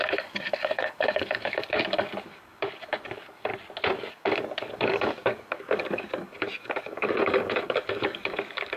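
A stirring stick clicking and scraping around the inside of a plastic bucket as fibreglass resin is mixed with its hardener: a rapid, irregular run of clicks that eases off briefly about two seconds in.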